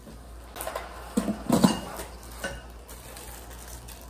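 A handful of metal clinks and knocks as hollow chrome tubing is handled, bunched together in the first half with the loudest a little under two seconds in.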